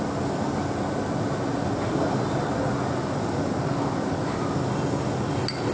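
A steady low background rumble, with one sharp clink of a metal spoon against a ceramic bowl near the end as soup is ladled in.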